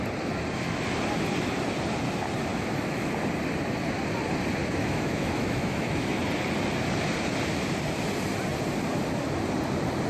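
Steady wash of sea surf on a beach.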